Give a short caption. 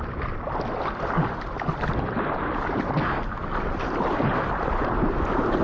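Sea water rushing and splashing around a surfboard as the surfer paddles, with irregular splashes from the arm strokes, picked up close to the water by a board-level GoPro.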